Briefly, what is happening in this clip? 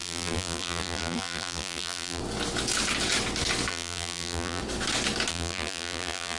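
Paper pouches of matzo ball mix crinkling as they are squeezed and shaken empty over a glass bowl: a dense, irregular run of crackles and rustles.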